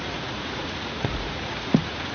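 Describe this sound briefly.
Steady hiss of noise, like rain, with scattered small ticks and a few sharper clicks.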